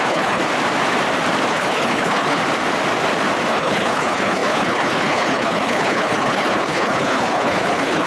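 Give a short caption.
Rushing water of Cattaraugus Creek and its South Branch, fast and muddy, running over shallow riffles and rapids at their confluence.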